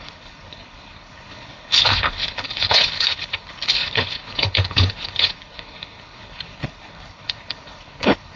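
A 3D printing pen being handled: a flurry of light taps and knocks lasting about three seconds, starting about one and a half seconds in, then a few single clicks near the end.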